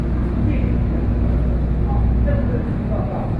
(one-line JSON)
{"title": "中正區幸福里, Taipei City - Sit still", "date": "2014-03-29 13:25:00", "description": "Student activism, Walking through the site in protest, People and students occupied the Legislative Yuan", "latitude": "25.04", "longitude": "121.52", "altitude": "9", "timezone": "Asia/Taipei"}